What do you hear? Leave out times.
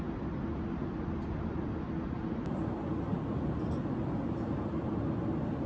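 Steady cabin noise of a Boeing 787-9 airliner at cruise: a constant low rush of airflow and engine drone.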